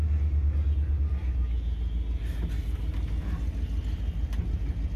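Old Ford F-250 Custom pickup's V8 engine running as the truck drives, a deep pulsing rumble heard from inside the cab. The rumble drops to a lower level about one and a half seconds in.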